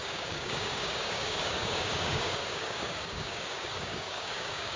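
Small waves and surf washing in shallow sea water, a steady rushing wash, with wind on the microphone.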